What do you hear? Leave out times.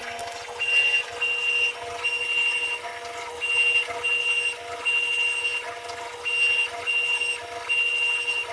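Stepper motors of a homemade two-axis CNC drill press whining in short, repeated start-stop moves as the machine positions and drills a pine board, over a steady hum.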